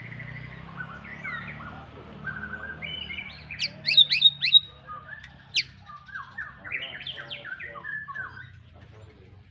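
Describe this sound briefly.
A young white-rumped shama, just moulted out of its speckled juvenile plumage, singing in bursts of rapid, varied whistled phrases with pauses between them.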